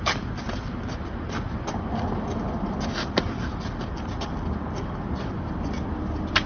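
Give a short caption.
Boxing gloves smacking during sparring, with sneakers shuffling and scuffing on asphalt.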